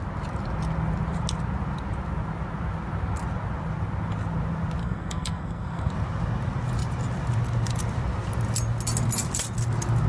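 Keys jangling on a key ring as a small key is worked into a bicycle cable lock, with scattered metal clicks and a flurry of louder clinks about nine seconds in. A steady low hum runs underneath.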